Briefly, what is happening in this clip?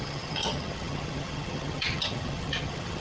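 Scattered light clicks and taps, about nine of them, as motorcycle parts are handled and wiped clean with a rag, over a steady low hum.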